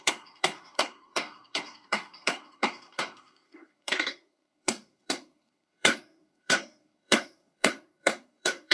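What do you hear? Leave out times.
Hand hammer striking red-hot steel bar stock to work up a corner bend.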